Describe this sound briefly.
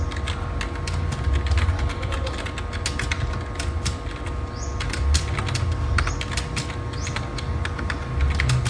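Fast, continuous typing on an A1tech AS807 membrane gaming keyboard: a dense, irregular stream of soft key clicks.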